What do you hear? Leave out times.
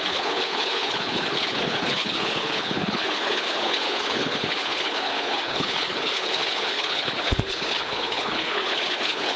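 Audi Quattro Group B's turbocharged five-cylinder engine running hard, heard from inside the cabin, its pitch rising and falling as the car drives a gravel stage, over a constant loud rush of gravel and road noise. A few sharp knocks stand out.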